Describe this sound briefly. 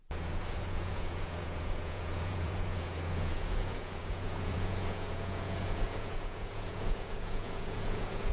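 A boat under way: the Honda 150 four-stroke outboard running at speed over water rushing past the hull.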